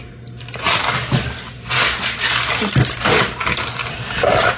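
Plastic pouch of brownie mix being handled, with a few sharp crinkles and taps, the loudest about three seconds in.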